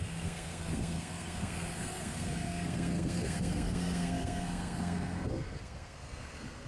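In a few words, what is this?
motor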